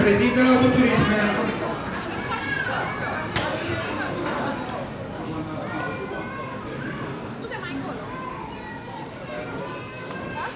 Inside the small airport Târgu Mureș at the check in. The sounds of a crowded hall filled with people standing in a queue and waiting to check in their luggage. In the end an amplified anouncement.
International city scapes - topographic field recordings and social ambiences